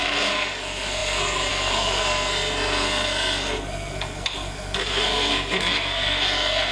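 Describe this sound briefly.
A hand-held turning tool cutting a spinning olive-wood blank on a wood lathe.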